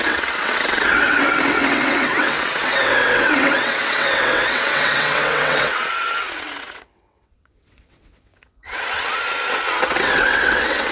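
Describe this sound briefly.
Worx 5-inch 20V battery-powered mini pruning chainsaw cutting through a log, its motor pitch wavering as the chain bites into the wood.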